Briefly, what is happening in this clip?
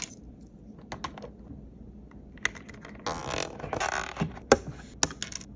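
Small plastic parts and wiring being handled and fitted on a 1:18 scale RC crawler chassis: sharp plastic clicks and snaps here and there, with stretches of rustling and scraping between them.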